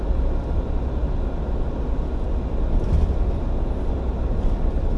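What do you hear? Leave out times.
Tractor-trailer's diesel engine and tyre noise heard inside the cab while driving on the expressway: a steady low drone with a few faint knocks.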